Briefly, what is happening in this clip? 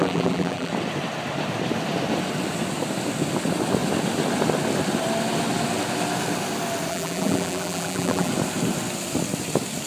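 1981 Peterbilt water truck's diesel engine running as the truck creeps along, with water hissing from its spray heads onto the dirt.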